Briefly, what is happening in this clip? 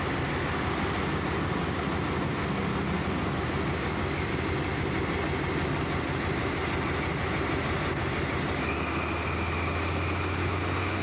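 Class 43 HST power car's Paxman Valenta diesel engine working up to power as the train pulls away.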